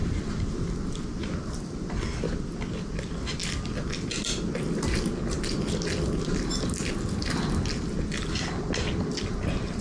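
Close-up eating of fried fish: biting and chewing, with irregular small crunches and mouth clicks. The sharpest crunch comes about halfway through, over a steady low background rumble.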